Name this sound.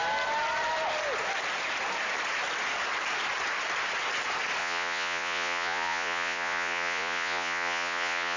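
applause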